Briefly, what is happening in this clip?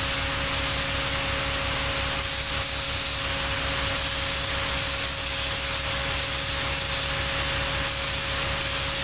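Compressed-air paint spray gun hissing in short on-off bursts as the trigger is pulled and released.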